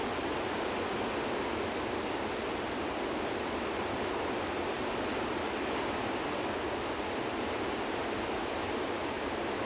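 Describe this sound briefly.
Floodwater rushing out of Kaw Dam's open spillway gates and churning in the basin below, a high-volume flood release. Loud and steady throughout, a dense rushing of water and spray.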